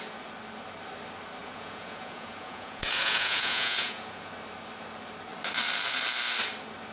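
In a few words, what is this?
welder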